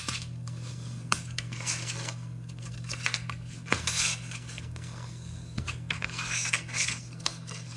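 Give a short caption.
Bone folder rubbing along folds in cardstock to crease them firmly, in short scraping strokes with scattered sharp clicks and taps of the folder and card against the cutting mat.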